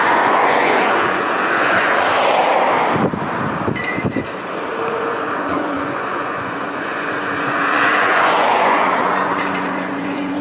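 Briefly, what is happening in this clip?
Liebherr R 945 excavator's diesel engine and hydraulics working as it digs, rising in several long surges as the arm and bucket move under load, with a few short knocks of bucket and rock.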